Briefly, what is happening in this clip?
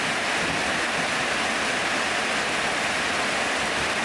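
Heavy rain falling steadily, an even hiss.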